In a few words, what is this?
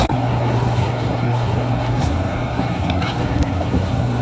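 vehicle engine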